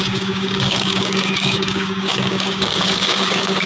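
Thin plastic shopping bag rustling and crinkling as hands grip and open it, with many small crackles, over a steady low hum.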